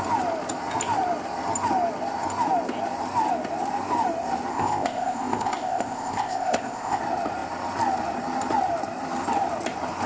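Electric stand mixer kneading a bread dough with its dough hook, margarine being worked in. The motor runs with a steady whine that wavers in pitch about twice a second, with faint clicks.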